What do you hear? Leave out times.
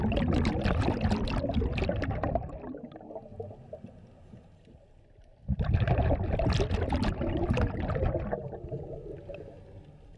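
Scuba regulator exhaust heard underwater.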